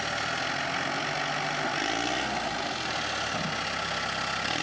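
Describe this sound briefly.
Dresser TD8G-LT crawler dozer's diesel engine running, speeding up and slowing down several times, its pitch rising and falling between steadier stretches.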